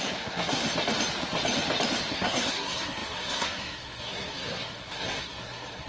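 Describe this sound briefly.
An Indian Railways ALCO WDM-3A diesel locomotive passing close at speed.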